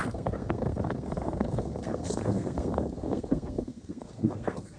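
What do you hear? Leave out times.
Gusty wind noise on the phone microphone by a lake.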